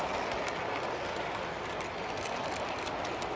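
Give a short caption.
Model train passenger cars rolling past close by on layout track: a steady rolling noise of metal wheels on the rails, with light clicking over the rail joints.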